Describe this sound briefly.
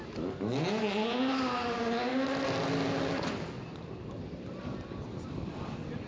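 Car engine idling low.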